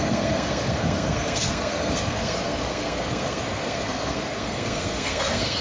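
Passenger train coach running along the track, heard from its open doorway: a steady running rumble and rattle, with sharp clicks of the wheels about one and a half seconds in and again near the end.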